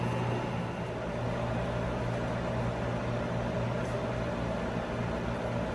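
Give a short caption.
A steady machine hum with a low drone and a few faint steady tones.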